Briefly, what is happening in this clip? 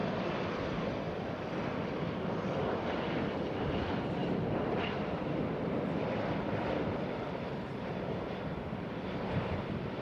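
Airbus A330 airliner's jet engines on low final approach.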